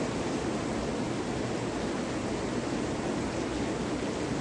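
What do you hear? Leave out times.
Heavy rain pouring down steadily, a dense even hiss with no thunder or lulls.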